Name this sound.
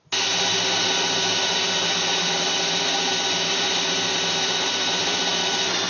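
drill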